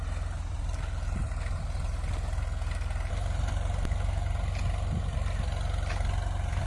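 Tractor engine running steadily under load as it pulls a soil-working implement that earths up soil along the tree rows, a continuous low rumble. A single sharp click about halfway through.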